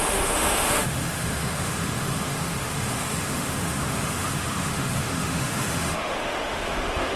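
M1A2 Abrams tank's gas-turbine engine running as the tank moves over a C-17's loading ramp: a steady low rumble with no clear beat. The sound changes abruptly about a second in, losing a high hiss, and again near the end.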